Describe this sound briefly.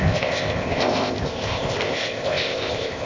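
Engine of a 33% scale RC model Piper Pawnee (JCV 120 turning a 27x10 propeller) in flight, a steady drone that slowly fades.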